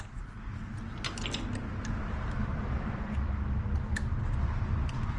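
Light metallic clicks and taps of a hex key set and small tools being handled at a lathe's tool post: a few scattered clicks, with a quick cluster a little over half a second in, over a steady low hum.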